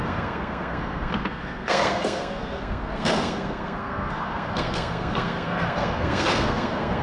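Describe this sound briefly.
Hockey sticks clacking and striking a ball on plastic sport-court tiles during play, as many sharp clicks and taps at irregular intervals over a steady rushing background.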